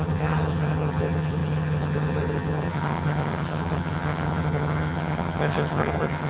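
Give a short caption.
Engines of tracked armoured personnel carriers running as they move, a steady low drone.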